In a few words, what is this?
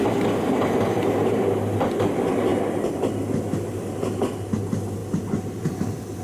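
electric train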